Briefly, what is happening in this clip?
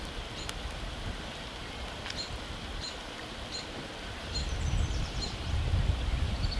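Outdoor forest ambience.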